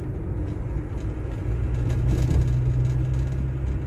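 Car engine and road noise heard from inside the cabin while driving: a steady low hum and rumble, whose engine note fades briefly about half a second in and then comes back.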